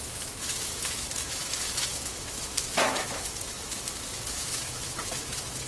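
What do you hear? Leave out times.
Asparagus, green beans and scallions sizzling steadily in oil on a hot flat-top griddle, with the light scrape and clink of a whisk stirring batter in a plastic bowl.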